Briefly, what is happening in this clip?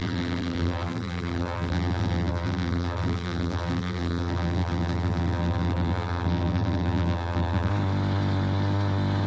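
Two-stroke engine of a gas-powered ice auger idling.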